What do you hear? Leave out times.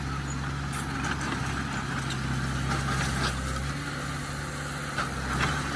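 Bulldozer's heavy diesel engine running steadily, with occasional metallic clanks.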